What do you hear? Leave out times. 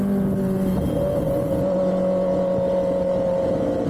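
Kawasaki ZX-10R inline-four engine running under way at cruising speed, its pitch rising and falling gently with the throttle.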